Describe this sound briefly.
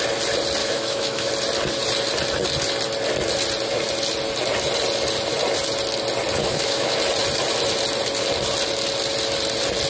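Vacmaster vacuum running with a steady whine while small coins, sequins and beads are sucked up through its clear plastic wand, clattering and rattling against the tube in a constant stream.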